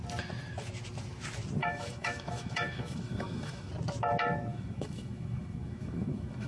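The hydrostatic transaxle's filter cartridge being worked out of its housing by hand, giving a few short squeaks, the loudest about four seconds in, then a sharp click.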